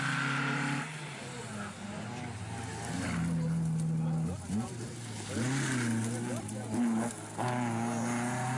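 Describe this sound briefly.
Classic rally car engines revving hard as the cars pass one after another. The pitch climbs and drops repeatedly with each gear change.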